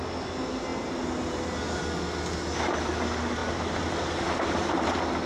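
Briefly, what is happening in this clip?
Large CASE CX750 hydraulic excavator running steadily as it dumps a bucket of broken rock into an articulated dump truck.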